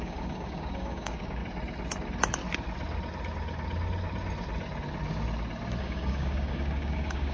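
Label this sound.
saildrive parts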